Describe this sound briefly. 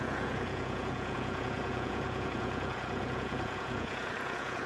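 Massey Ferguson 135 tractor engine running steadily while driving a belt-driven hammer mill grinding dried Boma Rhodes grass.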